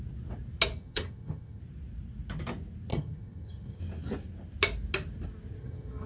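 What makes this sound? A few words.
torque wrench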